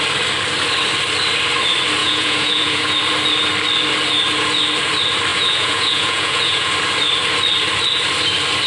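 Vegetable curry simmering and sizzling in a kadai: a steady bubbling hiss, with a faint high chirp repeating about twice a second.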